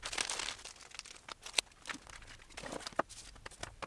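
Plastic packaging crinkling briefly at the start, then scattered light clicks and taps as small parts are handled and set down on the tabletop.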